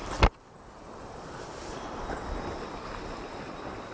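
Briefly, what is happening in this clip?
Sea waves washing against a rocky shore, with wind buffeting the microphone.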